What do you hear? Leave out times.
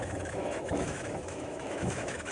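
Sherpa-kun trolley train running uphill on the old Shin'etsu Line grade.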